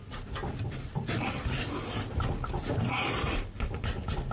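A man grunting and breathing hard with effort, twice, while forcing a very tight spin-on oil filter round with a filter wrench, with a couple of light clicks near the end.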